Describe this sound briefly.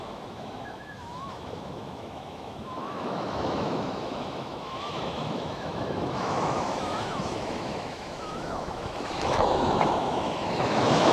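Small waves breaking and washing up a sandy beach.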